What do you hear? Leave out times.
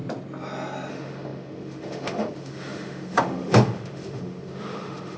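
A person rummaging through wooden furniture: several sharp knocks and clatters, four of them loudest, with soft rustling between, over a steady low hum.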